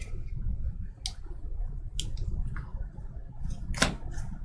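Stack of Bowman Draft baseball cards being sorted by hand: a few separate soft clicks and snaps as cards are slid apart and tapped together, the loudest about four seconds in.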